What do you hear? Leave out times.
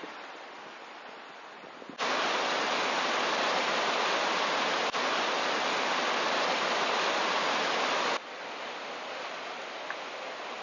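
Rushing mountain creek water.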